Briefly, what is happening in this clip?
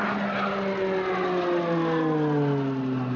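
Pilatus PC-9's PT6A turboprop engine and propeller flying past.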